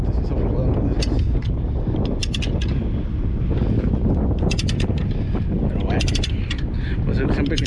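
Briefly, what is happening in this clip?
Ratchet load binders being worked on tie-down chains: many short metal clicks and chain clinks over a steady low rumble.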